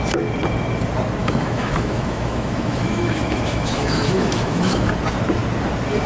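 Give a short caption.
Knife cutting fruit on a cutting board: scattered light taps and a few sharp knocks.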